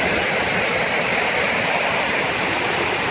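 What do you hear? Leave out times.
The shallow Torysa river rushing over stony riffles and small rapids: a steady, even rush of water.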